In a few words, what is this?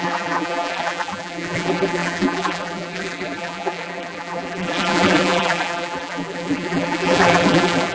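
sea waves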